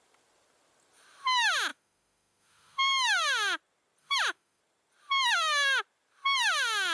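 Primos cow elk call blown close to the microphone in five loud mews, each a falling whine, the third one short, starting about one and a half seconds in. The hunter is calling to draw the spike bull closer.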